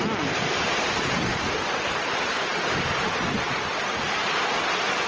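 Sea surf: small waves breaking and washing up onto the shore in a steady rush, with wind buffeting the microphone.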